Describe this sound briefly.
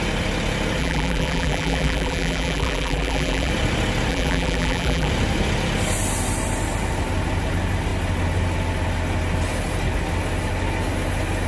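Car transporter truck's diesel engine running steadily while its hydraulics move a loading deck.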